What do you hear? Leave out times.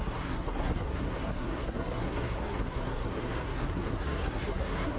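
Honda Super Cub C125's 125 cc air-cooled single-cylinder engine and exhaust running steadily under way, with wind rushing over the microphone.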